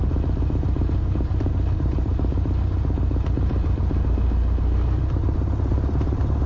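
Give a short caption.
Light aircraft's piston engine running at low power, heard inside the cabin as a steady low drone while the plane rolls along the ground after landing.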